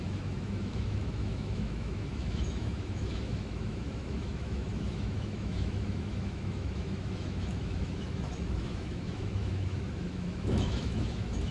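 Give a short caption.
Temsa Avenue Plus city bus heard from inside the passenger cabin while driving: a steady low engine and road rumble.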